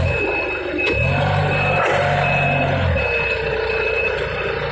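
Forklift warning beeper sounding short, high beeps a little under a second apart, over a low hum from the forklift that starts and stops in stretches as the lift control levers are worked.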